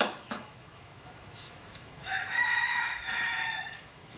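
A metal bowl is set down on a table with two short clinks, then a rooster crows once about two seconds in, a long call lasting over a second.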